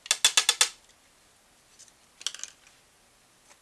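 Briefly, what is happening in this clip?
The hard plastic back case of a Casio fx-7400G Plus calculator knocks and clatters against a tabletop as it is handled.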